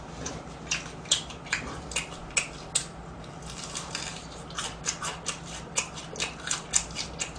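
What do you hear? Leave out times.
Eating crispy fried chicken close to the microphone: irregular sharp crackles and crunches of fried skin as the meat is torn by hand and bitten, with chewing.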